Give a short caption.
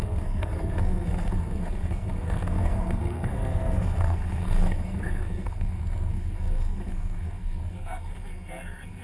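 Naturally aspirated Subaru boxer engine heard from inside the cabin, revving up and down repeatedly as the car is driven hard through a snow autocross course, with a steady low rumble underneath.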